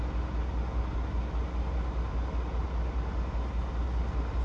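Steady low rumble of an idling truck's diesel engine, heard from inside the truck cab.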